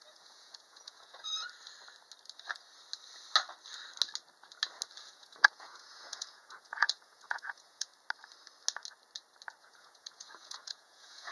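Wood fire burning in a wood stove, crackling with irregular pops and snaps. A short squeak comes about a second in.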